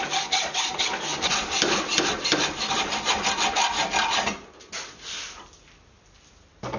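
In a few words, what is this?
saw, milling machine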